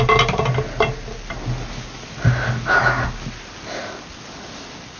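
Plastic shaker cup being picked up and handled: a quick run of clicks and knocks that trails off within the first second, then a couple of soft rubbing sounds about two and a half to three and a half seconds in.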